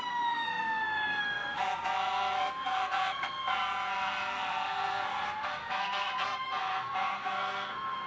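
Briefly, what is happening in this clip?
Several emergency vehicle sirens sounding at once, their wails sliding up and down in pitch and overlapping, over steady held tones.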